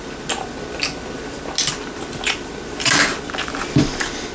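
A person eating: quiet chewing and mouth noises with small scattered clicks, and a louder brief rush of noise about three seconds in.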